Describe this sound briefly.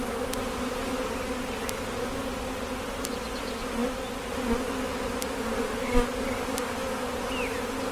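Steady buzzing hum of a large mass of Italian hybrid honey bees on the open frames of a newly installed package colony.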